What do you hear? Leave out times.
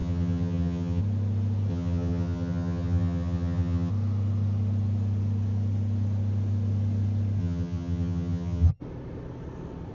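Massey combine running at a steady pitch while its unloading auger pours shelled corn into a wagon: a loud, even drone with a strong low hum.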